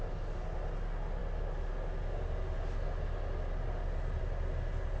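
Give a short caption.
A yacht's inboard engine running steadily, an even low drone.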